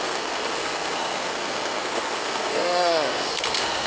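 Steady outdoor hiss, with one drawn-out exclaimed vocal sound rising and falling in pitch about three seconds in, followed by a couple of faint clicks.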